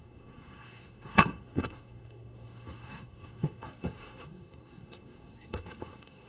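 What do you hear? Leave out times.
Hands working soft dough on a wooden board: faint rubbing and handling with a few short knocks.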